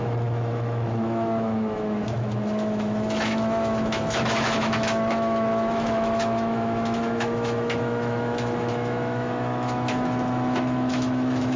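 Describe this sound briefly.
Lada 2108 rally car's four-cylinder engine running hard, heard from inside the cabin. The engine note drops briefly at gear changes a few times.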